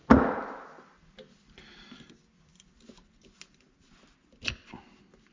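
A single hard knock of a metal part or tool set down on a workbench, ringing briefly, then scattered light clicks and taps of small steel hydraulic-valve parts being handled.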